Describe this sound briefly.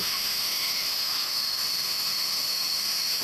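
Large vertical band saw running and sawing through dry logs.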